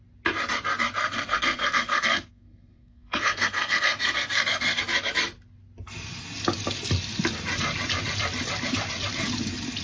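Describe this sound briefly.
Stone grinding against the edge of a sharpening water stone in repeated back-and-forth strokes, beveling the edge and wearing away chips.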